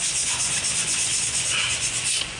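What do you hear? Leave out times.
Rubber air-intake hose and plastic air filter housing of an Isuzu D-Max being handled and pushed back together: stretches of rubbing and scraping, with sharp clicks and knocks scattered through.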